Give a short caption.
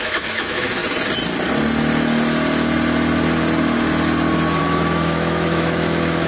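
A Piaggio Fly 125 scooter's single-cylinder four-stroke engine being started on its electric starter: it cranks and sputters, catches, and settles into a steady fast idle with the choke on. The engine has sat unused, its carburettor still needing a clean, and the exhaust has a hole in it.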